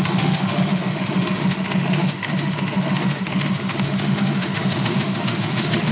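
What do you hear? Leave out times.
Hoss Fly bar stool's V8 engine idling steadily through open zoomie headers.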